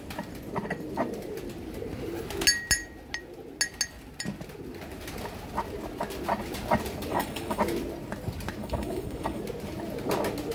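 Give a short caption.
Pigeons cooing steadily, over frequent light taps and scrapes of a steel pestle grinding tablets to powder in a steel mortar.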